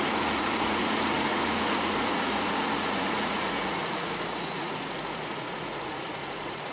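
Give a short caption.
Land Rover 109's carburettor engine running, its speed sinking and rising slowly several times.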